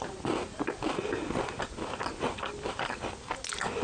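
A bite into a Kit Kat wafer bar, then faint, irregular crunching as the wafer is chewed.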